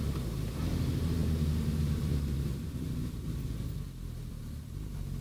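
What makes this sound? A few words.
motorcycle engine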